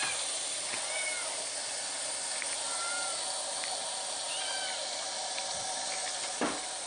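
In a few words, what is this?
kitten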